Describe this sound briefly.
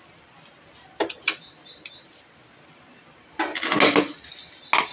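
Irregular clinks, knocks and scrapes of metal parts being handled and fitted as a ceiling fan motor is put back together by hand: the stator, spring washer and cover plate set in place and pressed down.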